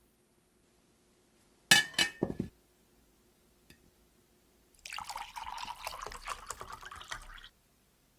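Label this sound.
dishes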